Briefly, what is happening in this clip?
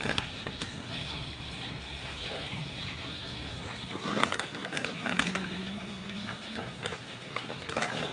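Saucepan of meatball soup boiling on a gas burner, with steady bubbling and hiss and small pops.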